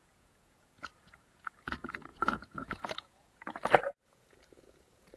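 Choppy sea water splashing and slapping against a camera held at the waterline, in irregular bursts. The bursts are loudest about four seconds in, then drop suddenly to a faint low wash.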